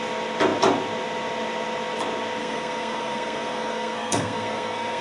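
Metal knocks and clicks as A/C hose assemblies are set into the test-chamber tooling and clamped. There are two close knocks about half a second in and another near the end, over a steady machine hum with fixed tones.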